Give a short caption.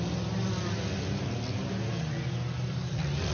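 Engines of several junk race cars running hard together, their pitches rising and falling as they rev.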